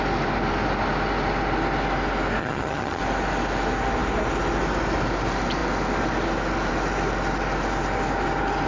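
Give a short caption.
Steady low rumble of a running engine.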